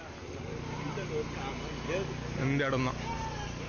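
A motor vehicle's engine running close by as a steady low hum that swells about half a second in and fades near the end, over the chatter of passers-by on a busy street.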